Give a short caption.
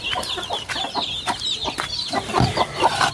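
Chickens clucking.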